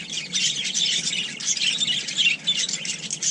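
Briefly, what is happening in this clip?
A flock of budgerigars chattering.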